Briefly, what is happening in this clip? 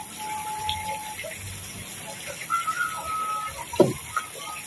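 Steady hiss of a pond fountain's spray falling on the water, with a few faint held whistle-like tones.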